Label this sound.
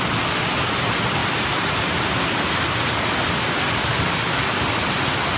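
waterfall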